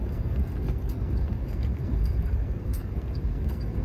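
Vehicle driving along a rough, wet dirt road: a steady low rumble of engine and road noise, with scattered sharp ticks.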